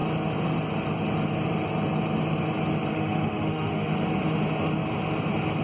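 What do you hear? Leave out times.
Scania DC9 five-cylinder diesel of a city bus, heard from inside the cabin, running steadily as the bus drives along.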